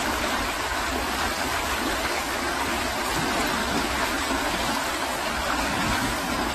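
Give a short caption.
Shallow river water running and rippling over stones, a steady, even rush.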